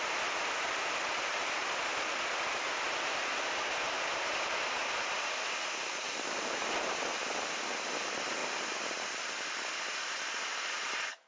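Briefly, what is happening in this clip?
Liquid carbon dioxide from four linked 3-litre fire extinguishers blasting out of a home-made rocket nozzle.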